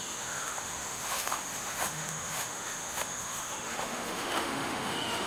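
Insects trilling steadily at a high pitch, with a few light clicks and scuffs of walking between about one and three seconds in.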